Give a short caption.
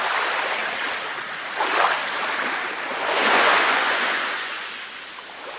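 Ocean waves washing up on a sandy beach.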